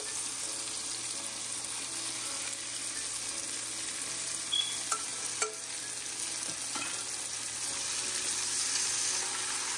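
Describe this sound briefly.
Marinated beef sizzling as it is stir-fried in a hot pan with garlic: a steady frying hiss, with a few sharp clicks of the utensil against the pan.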